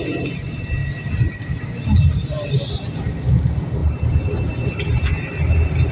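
Double-decker coach driving at speed, heard from inside the passenger cabin: a steady low rumble of engine and road with uneven swells, and a faint steady high tone above it.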